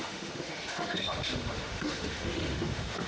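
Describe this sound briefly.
People talking quietly, with wind rumbling on the microphone and a few brief clicks.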